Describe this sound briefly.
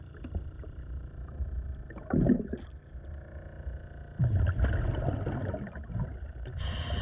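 A scuba diver breathing underwater through a regulator: a low rumble of exhaled bubbles.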